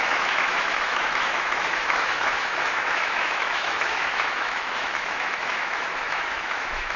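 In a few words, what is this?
audience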